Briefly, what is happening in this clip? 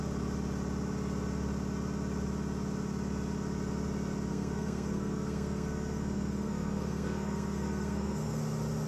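Vintage piston aircraft engine running steadily.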